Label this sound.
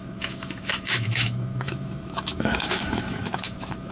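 plastic sleeve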